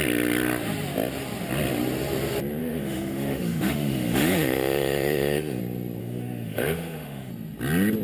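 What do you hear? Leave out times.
KTM 250 SX-F four-stroke single-cylinder motocross bike heard onboard while ridden hard, its engine revving up and dropping back again and again with the throttle.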